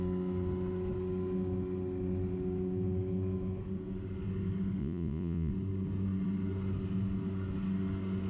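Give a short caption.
Outboard motor running steadily at cruising speed, with the hiss of water and spray rushing past the hull.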